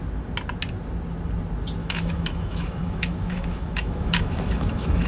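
Scattered light clicks and taps, irregular and a fraction of a second apart, from handling, over a faint steady low hum.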